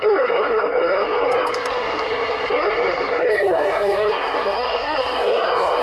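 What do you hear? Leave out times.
CB radio speaker playing received skip: a hiss of band noise with faint, warbling, garbled voices from distant stations.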